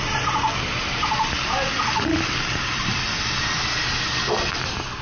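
Gas stove burner flame hissing steadily as pointed gourds char over it on a steel rod, with a few faint clicks; the hiss drops about four and a half seconds in.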